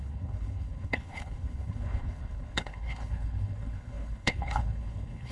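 Cleaver blade knocking on a plate as hotdogs are sliced, a sharp click with each cut, about six cuts a second or so apart. A low steady rumble lies underneath.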